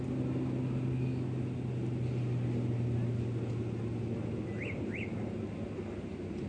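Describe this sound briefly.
Twin-turboprop airliner climbing out after takeoff.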